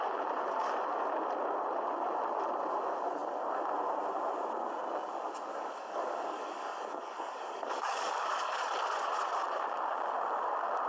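Thunder rumbling and rolling on after a close crack. A second loud peal breaks about eight seconds in, rumbles for a few seconds and eases off near the end. It is picked up by a phone microphone, so there is no deep bass.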